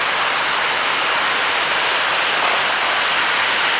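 Steady, even hiss of outdoor night-time ambience.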